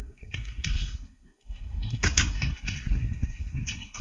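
Computer keyboard being typed on: runs of quick keystrokes, with a short pause about one and a half seconds in.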